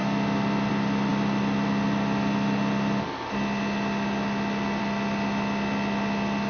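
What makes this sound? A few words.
stepper motor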